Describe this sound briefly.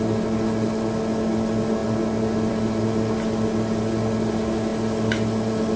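Pakoras deep-frying in hot oil: a soft steady sizzle under a steady low hum.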